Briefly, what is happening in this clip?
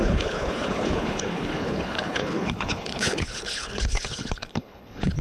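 Wind buffeting the microphone over water noise.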